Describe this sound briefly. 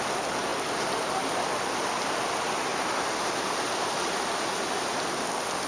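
Heavy rain pouring down steadily as a dense, even hiss, with water running over the flooded street.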